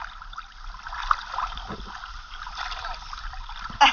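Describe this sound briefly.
Swimming-pool water sloshing and splashing.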